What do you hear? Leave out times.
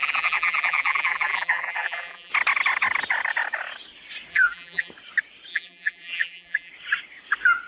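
Crake calling.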